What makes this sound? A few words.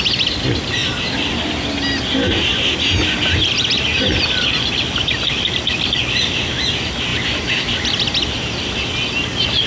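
birds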